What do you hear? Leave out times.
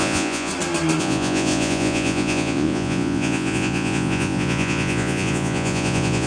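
Yamaha Yaz two-stroke single-cylinder engine revved in a string of quick throttle blips.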